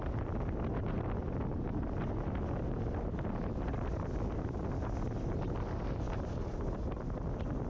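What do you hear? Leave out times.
Wind buffeting the microphone of a camera held out on a pole while snowboarding. Under it, the snowboard scrapes steadily over groomed, corduroy snow.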